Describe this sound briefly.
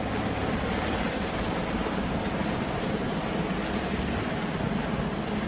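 Sikorsky S-61N helicopter's rotors and twin turboshaft engines, heard flying low overhead, a loud steady thrumming noise.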